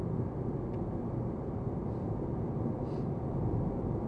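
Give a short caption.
Steady road and engine noise of a car driving, heard from inside the cabin: a low, even rumble of tyres on the road with the engine beneath it.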